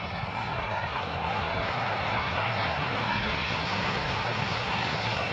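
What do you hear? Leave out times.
Four-engined Boeing 747-400 jetliner on landing approach with gear down: a loud, steady jet rumble and roar with a faint high engine whine.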